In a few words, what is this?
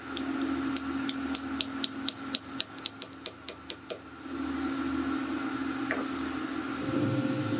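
metal tapping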